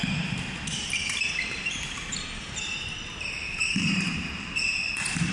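Badminton rally on a wooden sports-hall floor: sharp clicks of rackets hitting the shuttlecock and many short squeaks of sneakers on the court, with a few low thuds of feet landing.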